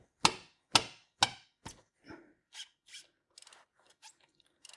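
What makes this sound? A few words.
ratchet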